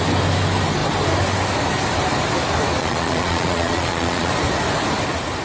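Steady machinery noise: an engine or motor running with a low hum under a broad hiss. It fades out near the end.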